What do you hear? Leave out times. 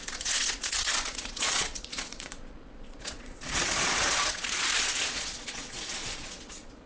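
Foil trading-card pack wrappers crinkling and tearing as they are peeled open by gloved hands. The crackling is irregular and continuous.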